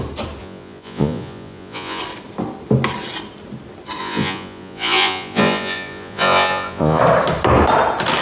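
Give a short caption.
Kitchen knife chopping vegetables on a cutting board, in irregular strokes.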